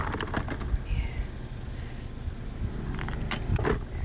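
Hands rummaging through small discarded items in a dumpster: light clicking and clattering in two bursts, one at the start and one near the end, over a steady low rumble.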